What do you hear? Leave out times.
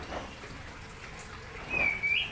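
Domestic canary calling from its cage.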